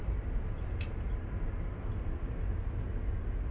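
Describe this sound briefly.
Tram running along the track, heard from inside the vehicle: a steady low rumble of motors and wheels on rail, with occasional sharp clicks and short rattling stretches.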